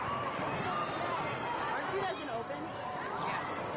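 Indoor volleyball court noise: many overlapping voices and shouts from players and spectators, sneakers squeaking on the court, and a few sharp smacks of the ball being played.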